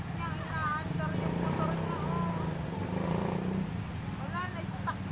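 Street traffic: motorcycle and vehicle engines running, the hum swelling in the middle as one passes close, with people talking in the background.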